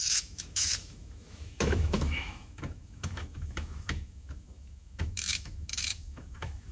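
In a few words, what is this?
ratchet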